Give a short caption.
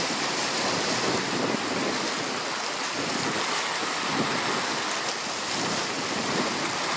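Choppy river water washing steadily, with wind gusting on the microphone.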